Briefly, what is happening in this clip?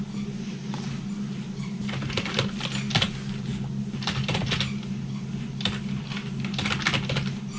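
Fast, continuous typing on a backlit computer keyboard, a dense irregular patter of key clicks, over a steady low hum.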